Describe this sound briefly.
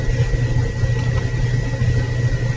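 Steady low background hum with a faint, thin high whine under it, unchanging throughout; no other event.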